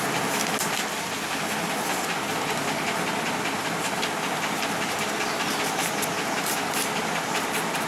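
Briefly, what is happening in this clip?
Steady hissing noise, with a scattered run of sharp crinkles and taps as a sheet of paper is handled and folded by hand.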